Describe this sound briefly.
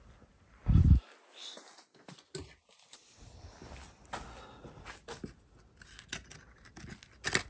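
Small clicks and scrapes as a laser-cut servo hatch cover, stuck tight in its routed servo well, is levered out with a scalpel blade in its slot.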